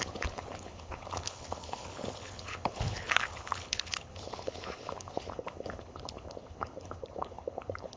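Spicy braised chicken and baby octopus simmering in a cauldron-lid pan: the thick red sauce bubbling with irregular small pops and crackles, while a wooden spatula stirs through it.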